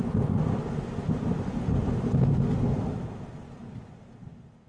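Thunder rumbling over steady rain. The rumble swells about two and a half seconds in, then fades away.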